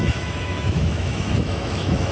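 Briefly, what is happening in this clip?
Jet airliner engines running as the plane comes in to land.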